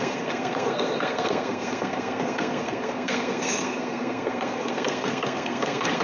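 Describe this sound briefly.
Wire whisk beating gram-flour (besan) batter in a stainless steel bowl: steady wet stirring with frequent clicks and taps of the whisk against the bowl.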